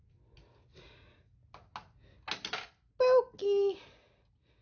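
Coins clinking and sliding on a glass surface, with a few sharp clicks. Then a child's voice sounds two held notes, the second lower than the first.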